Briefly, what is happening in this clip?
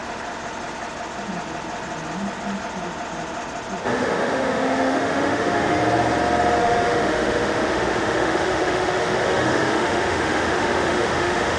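A steady engine hum, like machinery running at idle.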